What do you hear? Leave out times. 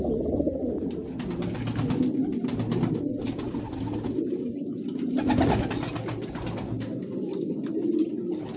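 Domestic homing pigeons cooing continuously, several birds at once in low, wavering coos, with a few brief louder rustles now and then.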